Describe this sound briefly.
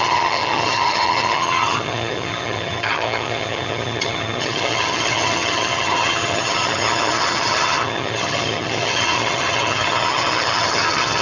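A wood lathe runs with a steady low hum while a hand-held turning tool cuts into the spinning wooden spindle, making scraping, rasping cuts. The cuts come in several short bursts.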